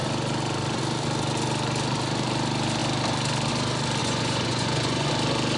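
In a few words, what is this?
engine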